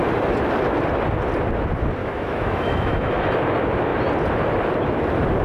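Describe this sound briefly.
Erupting crater of the Geldingadalir volcano in Iceland, fountaining lava with a continuous deep roar and rumble that swells and eases a little but never stops.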